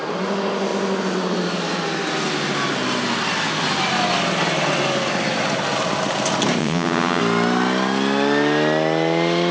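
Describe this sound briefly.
Austin A30 rally car's engine revving hard at speed, its pitch climbing again and again and dropping back at each gear change or pass.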